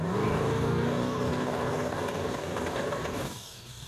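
Car engine revved up and held at high revs for about three seconds, with a high whine climbing in pitch over it. Near the end it drops back to idle.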